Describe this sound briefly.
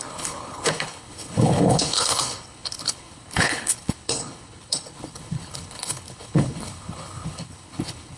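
Irregular metal clinks, scrapes and knocks as steel socket-head bolts are picked up off a plastic tray and threaded by hand and with an Allen key into the back of a Hardinge Sjogren collet chuck, which shifts on the tray as it is handled.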